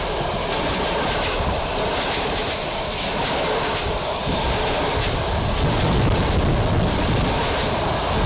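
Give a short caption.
Passenger coaches of a train rushing past close by: a loud, steady rolling noise of steel wheels on rail.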